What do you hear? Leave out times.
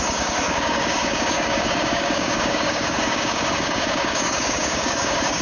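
Stationary single-cylinder engine running steadily, driving a belt-driven circular saw blade that rips a teak log into planks.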